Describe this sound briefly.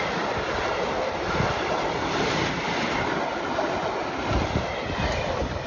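Long freight train of car-carrier and empty flat wagons rolling past close by, the wheels clattering over rail joints in a continuous clickety-clack.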